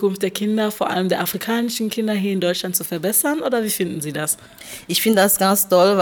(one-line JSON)
{"title": "Office of AfricanTide Union, Dortmund - zwischen den Kulturen...", "date": "2018-02-10 11:30:00", "description": "... Raisa interviews Marie… they get talking about the education of children. How to turn the difficulty of life between two cultures in to an advantage…?!", "latitude": "51.52", "longitude": "7.47", "altitude": "83", "timezone": "Europe/Berlin"}